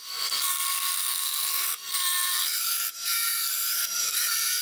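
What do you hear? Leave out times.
Roughing gouge cutting a glued-up ash and hardwood blank spinning on a wood lathe at about 1500 rpm: a steady, dense shaving noise from the tool biting the wood.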